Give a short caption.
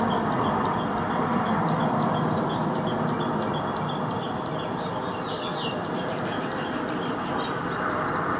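Birds calling.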